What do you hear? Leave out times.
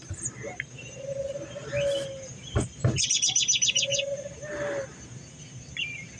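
Mourning doves cooing.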